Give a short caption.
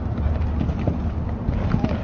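A horse cantering on a sand arena, its hoofbeats soft and irregular, over a steady low rumble.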